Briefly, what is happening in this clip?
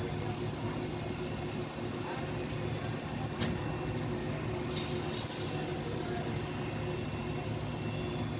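Heavy construction machinery's large engine running with a steady low drone and hum.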